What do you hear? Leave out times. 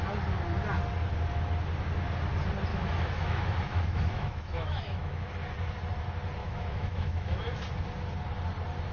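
Steady low rumble of a bus driving along, heard from its upper deck.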